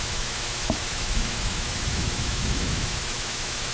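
Steady hiss of a broadcast feed's open line with a faint low rumble underneath, and two brief clicks, one right at the start and one about a second in.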